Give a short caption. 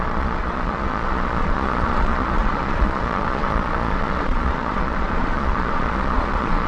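A car driving at highway speed, with steady road, tyre and engine noise.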